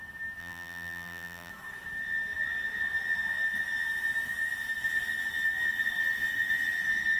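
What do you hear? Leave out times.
CAF Urbos 3 tram's steel wheels squealing on a tight curve of track.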